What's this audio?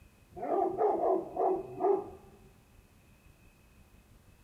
Dog bark, Cricket, Rumble, Traffic, Human movements, Open window, -23LUFS
Recorded in Budapest (Hungary) with a Zoom H1.
growling, insects, night, dog, movement, sigh, growl, animal, field-recording, barking, bark, traffic, cricket, nature, human, talk, rumble, window, distant, ambience, open